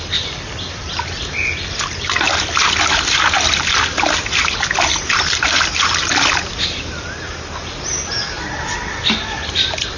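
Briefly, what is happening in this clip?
Hands digging and scooping wet mud and water out of a hole in a pond bank: bursts of squelching and splashing with short pauses between.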